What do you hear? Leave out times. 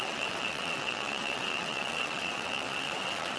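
A dense chorus of frogs calling without pause, merging into one steady high-pitched drone, over the even hiss of heavy typhoon rain.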